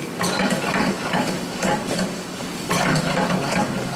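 Small homemade Stirling engine fan's mechanism clicking and clacking as the fan turns, a few uneven clicks a second.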